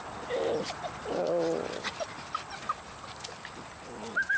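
Dutch Shepherd puppies playing, giving short yappy calls about half a second and one and a half seconds in, with a few small clicks, then a high, wavering whine near the end.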